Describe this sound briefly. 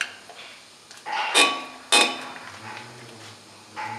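Metal hand tools clanking and clinking as they are handled and set down.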